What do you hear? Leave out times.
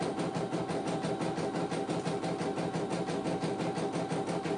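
CNY E900 portable computerized embroidery machine stitching a test design, a rapid, even needle rhythm over the steady run of its motor.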